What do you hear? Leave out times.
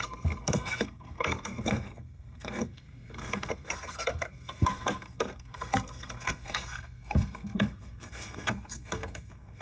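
Hands fitting a black metal frame back into place over a battery and cables.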